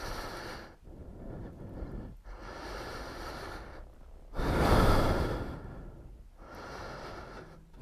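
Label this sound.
breathing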